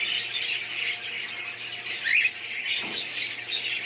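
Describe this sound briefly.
Budgerigars chattering: a continuous stream of high chirps and warbles.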